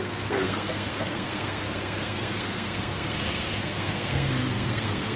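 Steady rushing, splashing water noise, like running water or rain.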